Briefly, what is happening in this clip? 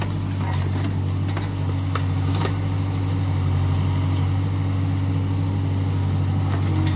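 Hyundai R30Z-9AK mini excavator's diesel engine running steadily while it digs, with sharp metallic clinks and knocks scattered throughout as the bucket works the soil.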